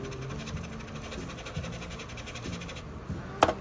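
Alcohol-wet cotton swab scrubbing the face of an Elektron Model:Samples between its pads: a fast, even scratching for about three seconds, then a single sharp click.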